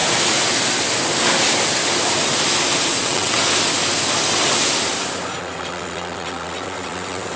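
Iron ore handling machinery at a stockpile: a loud, steady rushing of ore pouring and machinery running. About five and a half seconds in it drops to a quieter, steady low machine hum.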